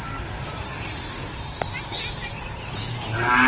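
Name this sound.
animal call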